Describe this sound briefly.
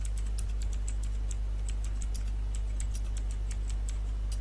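Computer keyboard typing.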